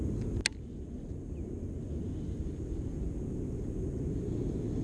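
A single sharp click from a baitcasting reel about half a second in, over a steady low rumble.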